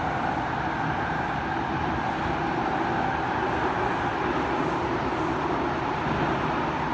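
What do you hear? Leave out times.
Kawasaki Heavy Industries C151 metro train heard from inside the car, running through a tunnel.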